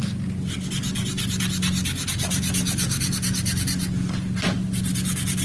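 Felt-tip Sharpie marker scratching across a paper towel in quick short strokes, faint. A single sharp click comes near the end, over a steady low hum.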